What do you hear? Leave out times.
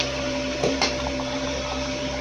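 Steel ladle stirring simmering sambar in a steel pot.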